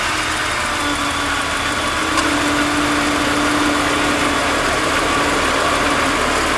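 Jeep Wrangler engine idling steadily, faint under an even hiss.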